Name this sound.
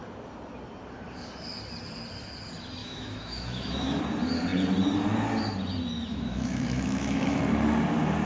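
engine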